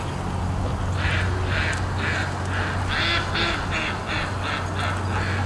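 Mallard quacking: a rapid run of about fifteen quacks, roughly three a second, starting about half a second in.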